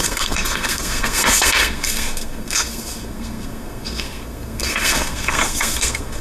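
Pages of a glossy magazine turned by hand: quiet paper swishes and crinkles, coming in two bunches of turning.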